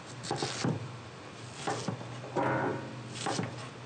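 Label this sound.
knife chopping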